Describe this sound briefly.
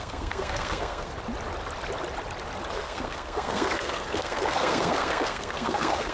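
Lake water lapping gently at a gravel shore.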